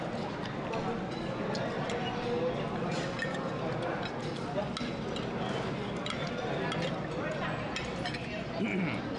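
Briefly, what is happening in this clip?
Cutlery clinking against plates, many short scattered clinks, over steady background chatter of diners.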